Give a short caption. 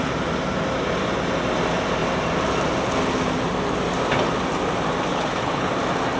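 Heavy low-loader truck and escort vehicles driving slowly past on a wet road: a steady rumble of engines and tyre hiss that grows gradually louder.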